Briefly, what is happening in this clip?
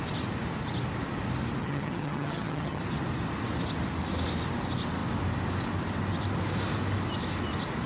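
Outdoor ambience: a steady low rumble like distant traffic, with scattered short bird chirps over it.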